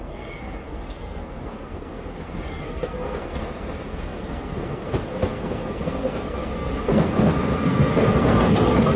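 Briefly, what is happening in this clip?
Trains running slowly over station pointwork.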